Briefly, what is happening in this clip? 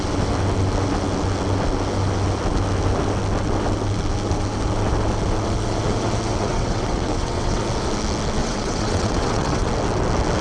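Motorcycle engine running steadily at cruising speed, mixed with wind rush over the bike-mounted microphone.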